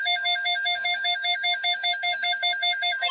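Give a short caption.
Midland weather radio sounding an alert through its small speaker.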